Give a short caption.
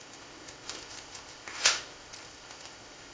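Silicone spatula scraping and pressing thick oatmeal batter into a parchment-lined metal loaf pan: quiet, irregular scrapes and taps.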